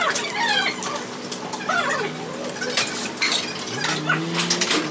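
Metal chopsticks clicking against a rice bowl a few times, with indistinct voices in the background.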